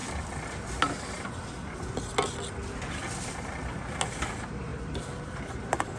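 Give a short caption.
Aluminium cans knocking and clinking as they are fed into a Tomra T-90 reverse vending machine and ride its conveyor, a handful of uneven metallic clacks over a steady low background hum.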